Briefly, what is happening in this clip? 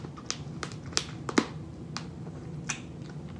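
A person biting into and chewing a kiwano (horned melon) with its peel on: quiet chewing with scattered small clicks.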